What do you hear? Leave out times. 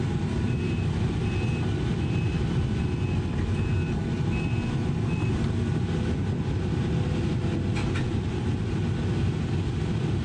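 Case excavator's diesel engine and hydraulics running steadily, heard from inside the cab while the boom holds a heavy boulder.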